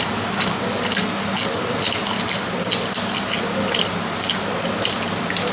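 Close-up eating sounds: chewing a mouthful of rice and chicken curry, with frequent short, sharp mouth clicks, a few per second, over a steady low hum.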